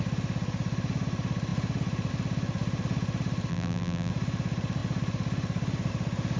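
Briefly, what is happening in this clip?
Motorcycle engine idling steadily at an unchanging pitch while the bike stands still, picked up by a camera mounted on the bike behind the windshield. A few short clicks sound over it.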